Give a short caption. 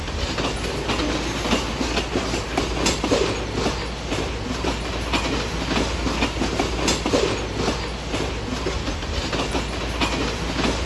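Norfolk Southern freight train's tank cars rolling past, steel wheels clacking over the rail joints in a steady stream of clicks over a continuous low rumble.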